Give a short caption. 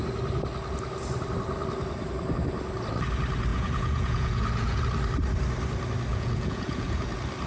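Small crawler bulldozer's diesel engine running steadily under load as it pushes soil, with a few short knocks.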